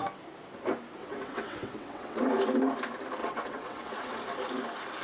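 A few knocks of cookware in a kitchen sink, then, about two seconds in, the faucet comes on and runs into a bowl, splashing loudest at first and then running steadily.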